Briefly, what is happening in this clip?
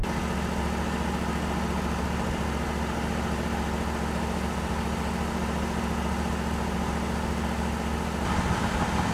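Chevrolet Silverado High Country pickup driving at highway speed while pulling an enclosed cargo trailer: a steady engine hum over tyre and road noise.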